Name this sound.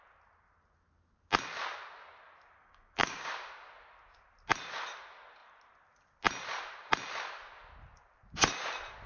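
pistol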